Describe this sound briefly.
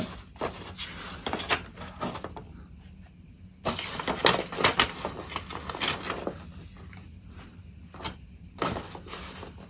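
Pages of a paper instruction booklet being turned and leafed through by hand: repeated rustling swishes of paper, with a few sharper clicks.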